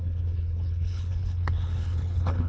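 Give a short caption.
A steady low hum inside a vehicle cabin.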